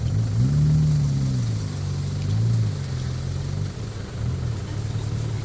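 Off-road 4x4's engine revving up and down as it pulls through soft sand and mud: two rises in pitch, the first about half a second in and the second near the middle, then settling to a lower, steadier run.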